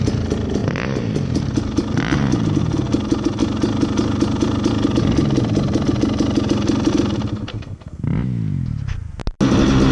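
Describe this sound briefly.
Dirt bike engine running under load, revving up and down through the gears.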